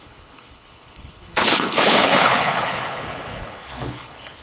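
A single .222 Remington rifle shot about one and a half seconds in: a sharp crack whose report rolls on and dies away over the next two seconds.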